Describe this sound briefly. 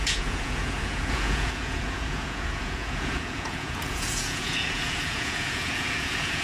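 Potato slices frying in hot oil in a pan on a portable gas stove: a steady sizzle, with a few light knocks.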